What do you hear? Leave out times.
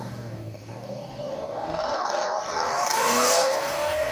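Ford Mustang GT's 5.0 V8 idling with a steady low rumble.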